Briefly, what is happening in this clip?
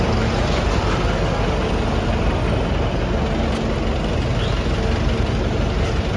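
Large vehicle engine idling steadily with a continuous low rumble.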